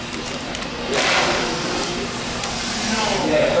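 A person biting into and chewing a soft plain glazed donut held in a paper bag, with a short rustle about a second in, over a steady room murmur.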